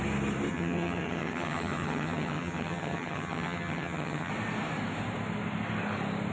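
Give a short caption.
Busy highway traffic passing close: motorcycles, cars and buses going by with a steady rush of engine and tyre noise.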